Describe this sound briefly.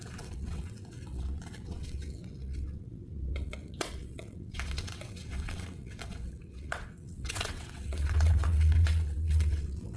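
Hands crushing and packing crumbly gym chalk powder in a plastic bowl: soft crunching and crumbling with many sharp crackles.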